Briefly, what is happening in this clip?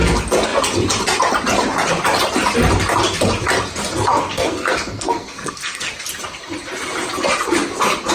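A sow eating wet mash from a feed bowl: steady wet slurping, smacking and chewing, with occasional low knocks.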